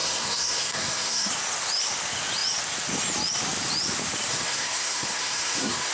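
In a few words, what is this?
train horn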